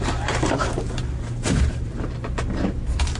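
Handling of a cardboard trading-card hobby box and a foil-wrapped pack on a table: scattered light clicks and rustling, with one louder knock about halfway through.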